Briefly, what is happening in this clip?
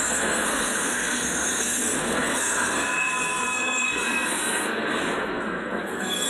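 Freight cars of a Canadian National train rolling steadily past at close range, a loud continuous rumble and rattle of wheels on rail, with thin high wheel squeal coming and going.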